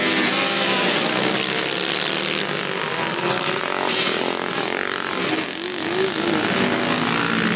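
Small engines of racing lawn tractors running hard, one passing close at first and then a pack going by, their pitch rising and falling as they accelerate and pass.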